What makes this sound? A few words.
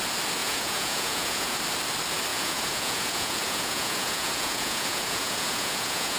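waterfall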